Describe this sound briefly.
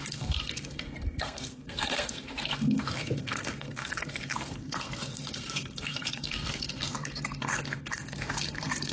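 Pit bull biting and chewing a raw chicken quarter held out by hand: irregular wet bites and bone crunches.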